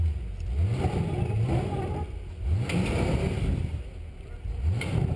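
Engine of a modified off-road 4x4 truck revving in repeated short bursts, about four rising revs, as it climbs a rock section.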